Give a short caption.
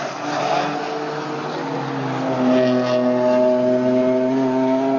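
Racing car engine at high revs through a corner.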